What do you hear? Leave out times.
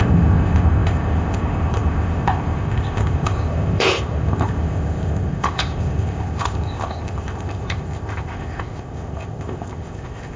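Scattered small metallic clicks and taps as a screwdriver backs screws out of the fuel pump diaphragm cover on a Victa two-stroke mower's tank-mounted carburettor, with screws dropped into a plastic tub.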